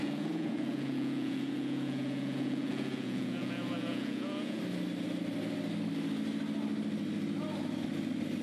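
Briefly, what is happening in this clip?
BMW 2002's M10 inline-four engine running steadily on its first start after standing for more than 12 years, fresh from new oil, filters, spark plugs, distributor and points.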